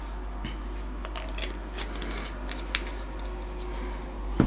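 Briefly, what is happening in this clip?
Small clicks and taps of a sauce bottle and cutlery being handled at the table.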